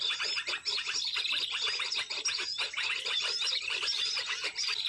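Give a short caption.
Bird-lure call recording playing: dense high chirping.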